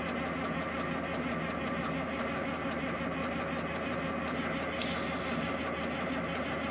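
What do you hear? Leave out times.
Big diesel engine idling steadily while still cold, shortly after start-up.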